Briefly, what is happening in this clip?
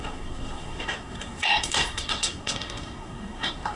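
Metal tools and loose Porsche 912 engine parts clinking, clanking and rattling as accessories are unbolted and lifted off the engine case.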